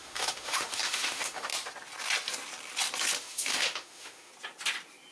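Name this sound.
scissors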